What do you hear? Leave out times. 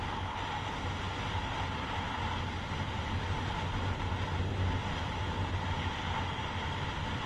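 Yamaha MT-03's parallel-twin engine running steadily at highway cruising speed under heavy, even wind rush over the rider's camera.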